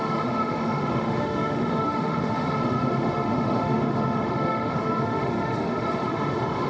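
Crowd din in a sports hall during a handball match, with several steady tones held over it throughout.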